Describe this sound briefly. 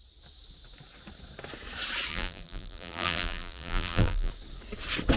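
Handling noise: rustling and rubbing in four bursts with dull thumps under them.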